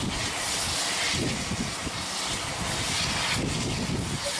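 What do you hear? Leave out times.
Bulleid Battle of Britain class steam locomotive and its train.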